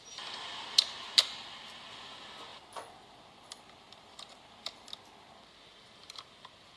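Small sharp plastic clicks from handling a USB receiver, a plug adapter at a wall socket and a wireless mouse. Two louder clicks come about half a second in, over a short hiss, followed by scattered fainter clicks.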